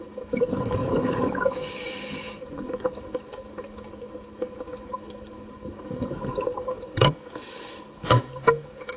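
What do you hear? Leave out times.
Scuba diver's regulator breathing underwater.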